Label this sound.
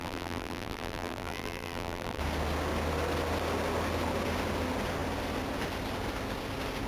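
cat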